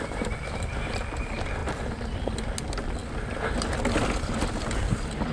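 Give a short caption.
Specialized Rockhopper mountain bike ridden along a dirt trail: a steady rumble of riding with frequent irregular knocks and rattles from the bike over bumps in the trail.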